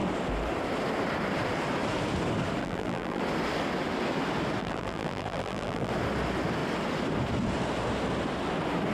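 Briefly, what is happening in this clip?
Whitewater rapids rushing and splashing close around a kayak.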